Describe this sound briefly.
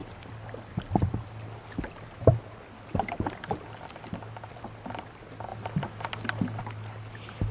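Water lapping and slapping against the hull of a small boat in irregular splashes and knocks, over a steady low hum.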